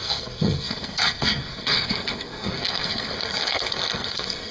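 Scattered clicks, knocks and rustles of kayak gear being handled and loaded, a few sharper knocks among them.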